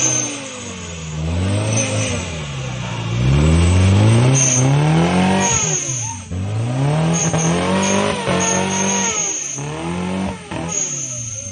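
Off-road tubular buggy's engine revving hard in repeated bursts as it climbs a muddy slope under load: the pitch sweeps up and drops back again and again, roughly every second or two.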